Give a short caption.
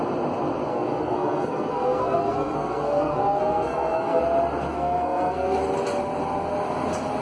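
Interior of a Bremen GT8N tram under way: rolling noise of wheels on rail, with the whine of the tram's original GTO traction inverter and traction motors.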